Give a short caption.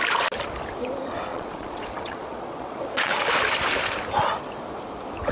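Water splashing as a person wades and works by hand in a shallow river.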